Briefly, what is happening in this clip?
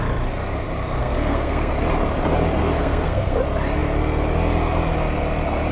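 Adventure motorcycle engine running at trail speed on a dirt track.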